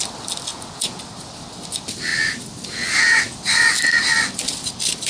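A crow cawing several times in a short run through the middle, over faint scattered clicks.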